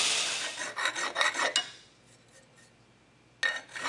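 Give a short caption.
Belt grinder running with a mild-steel trowel blade pressed against the moving belt, a steady loud hiss.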